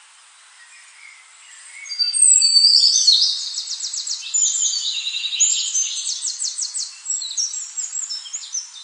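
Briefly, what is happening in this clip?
Songbirds singing.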